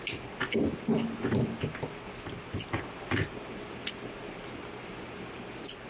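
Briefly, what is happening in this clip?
A person chewing food with the mouth close to the microphone.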